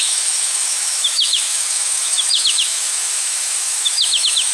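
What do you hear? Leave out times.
Forest insects droning on one steady high note.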